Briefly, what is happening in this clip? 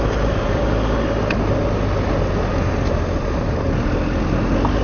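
BMW R1250 GS Adventure's 1254 cc boxer-twin engine running steadily under way on a dirt track, mixed with a continuous rush of wind and riding noise.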